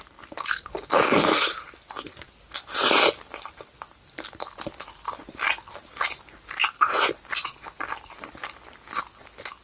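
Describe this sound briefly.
Close-miked eating by hand: steady chewing and wet mouth clicks, with fingers working rice and curry, and four louder crunchy bites spread through.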